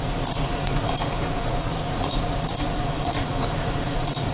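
Computer mouse clicking: about eight sharp clicks, several in close pairs, as mesh faces are selected one by one.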